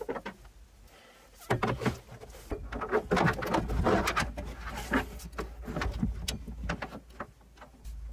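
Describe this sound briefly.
Hand-tool and wiring handling noise.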